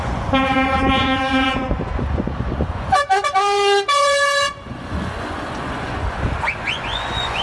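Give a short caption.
Trucks passing and sounding their air horns.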